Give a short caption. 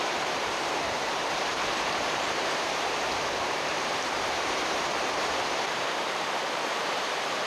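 A mountain stream rushing steadily over rocks: a continuous, even water noise.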